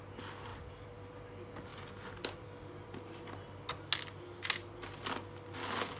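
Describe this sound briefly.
Old metal screws clinking and rattling as a hand rummages through a pile of them in a plastic bin: scattered sharp clicks.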